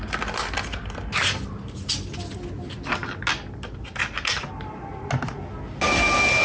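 Light clicks and taps of small plastic tiles being sorted and slotted into a perpetual block calendar, scattered and irregular. Near the end a steady noise with a thin whine cuts in abruptly.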